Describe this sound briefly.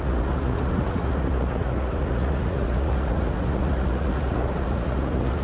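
Passenger train running along the line behind a diesel locomotive, heard from an open coach window: a steady rumble of wheels on rails with wind buffeting the microphone.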